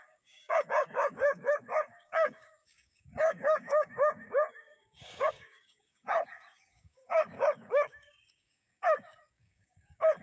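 German Shepherd barking in quick volleys of five to seven sharp barks, with single barks and short pauses between them. This is agitated warning barking at a water buffalo it is confronting.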